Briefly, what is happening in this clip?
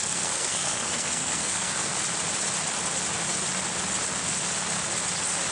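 Heavy rain falling steadily, an even, dense hiss.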